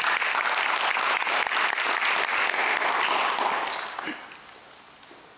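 A small audience clapping, dying away after about four seconds.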